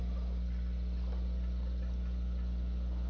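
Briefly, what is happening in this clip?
Steady low hum of aquarium equipment (pump and filter) picked up by a camera under water, with a few faint clicks.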